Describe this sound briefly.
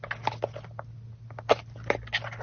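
A mail package being opened by hand.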